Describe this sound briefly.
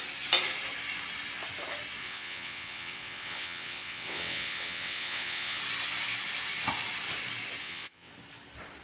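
Diced potato and bottle gourd sizzling in oil and spices in a metal kadhai while a spatula stirs them.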